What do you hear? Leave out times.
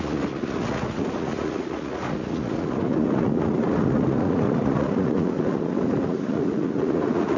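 Storm waves crashing against a pier and its lighthouse in a steady roar of surf, with wind buffeting the microphone.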